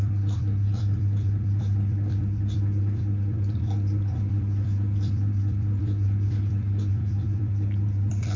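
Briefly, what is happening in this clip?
Raw bitter melon being chewed close to the microphone: many small crisp crunching clicks.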